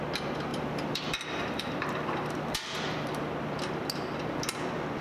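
Irregular metal clinks and knocks as a strut spring compressor and its safety chain are handled, with one sharp knock, the loudest, a little under three seconds in. A steady low hum runs underneath.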